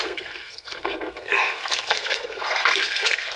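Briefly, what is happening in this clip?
A wet fishing net being hauled hand over hand into a boat, water trickling and splashing off the mesh in irregular bursts, with a few small knocks.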